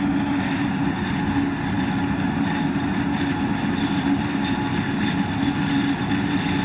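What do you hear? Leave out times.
John Deere 7750i self-propelled forage harvester running under load, chopping maize and blowing it into a trailer, with a John Deere tractor running alongside: a steady, even drone with a constant hum.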